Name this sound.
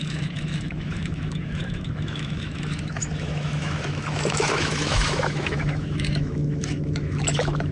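fish splash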